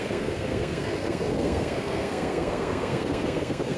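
Rough ocean surf breaking and washing up the beach in a steady rush, with wind buffeting the microphone.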